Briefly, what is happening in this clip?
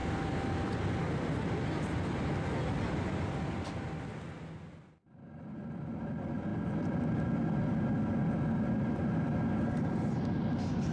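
Steady cabin noise of a Boeing 777 airliner in flight: the drone of airflow and engines.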